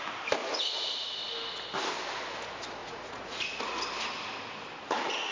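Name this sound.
tennis ball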